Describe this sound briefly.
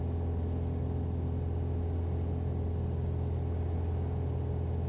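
Mooney single-engine light aircraft's piston engine and propeller droning steadily in cruise flight, heard inside the cockpit: a loud, even low drone that does not change.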